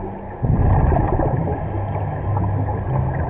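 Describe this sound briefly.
Scuba diver's breathing heard underwater.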